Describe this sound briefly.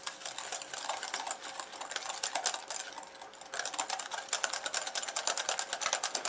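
Wire balloon whisk beating egg white in a glass bowl, the wires ticking rapidly against the glass.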